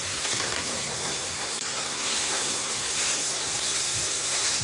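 Pieces of beef fillet sizzling steadily in hot oil in a frying pan, stirred with a spatula.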